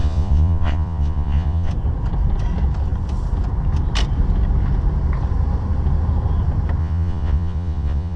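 Car engine and road noise heard from inside the cabin while driving slowly: a steady low rumble, with a few light clicks scattered through it.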